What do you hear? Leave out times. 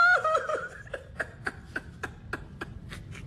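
A man laughing hard in quick rhythmic bursts.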